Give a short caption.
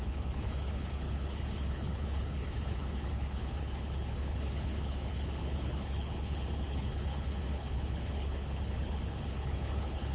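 Helicopter in steady flight, heard from inside the cabin: a loud, even rotor and engine drone, deep and unchanging, with a few faint steady high whines above it.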